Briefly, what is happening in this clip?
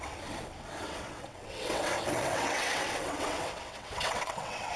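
Clothing and body scraping and rubbing against rock as a person squeezes and crawls through a tight cave passage, in irregular shuffling surges.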